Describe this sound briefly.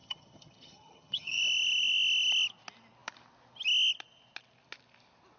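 Referee's whistle blown to stop the play.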